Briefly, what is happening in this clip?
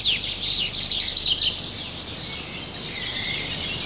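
Woodland birdsong.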